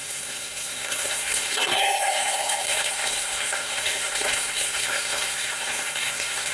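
Onion, dal and chilli tempering with fresh fenugreek leaves frying in oil in an aluminium pot, a steady sizzle, stirred with a steel ladle. About two seconds in the ladle strikes the pot with a clang that rings on for a second or so.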